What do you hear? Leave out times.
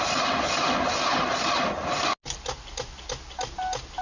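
A Vauxhall car engine being cranked by its starter motor.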